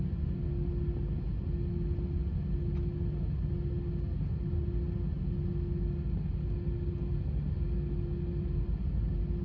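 Airbus A320 cabin noise: a steady low rumble from the engines and airflow, with a steady hum over it that drops out briefly about once a second.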